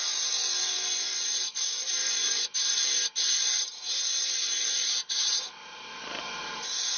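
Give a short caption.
Hollowing tool cutting the inside of an oak crotch hollow form spinning on a wood lathe.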